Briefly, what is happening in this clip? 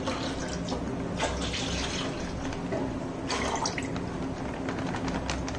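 Milk being poured from cut plastic milk packets into a pot, in several short pours with small clicks between them.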